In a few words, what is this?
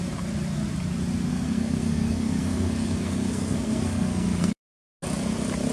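vehicle engine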